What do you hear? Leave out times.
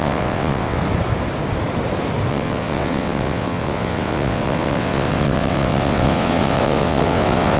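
Sea waves breaking on a sandy beach.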